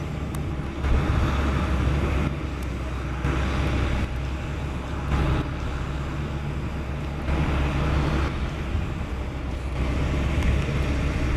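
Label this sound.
bulldozer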